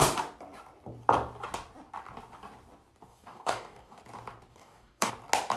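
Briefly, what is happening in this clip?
Hard plastic handling: a green plastic strip being slid and pressed along the groove of a white plastic feeding trough, with scattered clicks and scraping. Several sharp plastic knocks stand out.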